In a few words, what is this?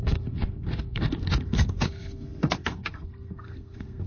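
boat motor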